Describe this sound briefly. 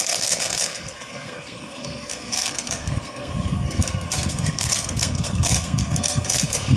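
Plastic 3x3 speedcube being turned fast by hand.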